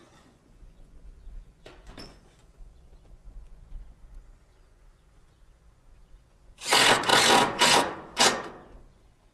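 Power drill driving screws through corrugated metal roofing sheets: a couple of short bursts near the start, then a louder run of four pulses about six and a half to eight and a half seconds in as a screw is driven home.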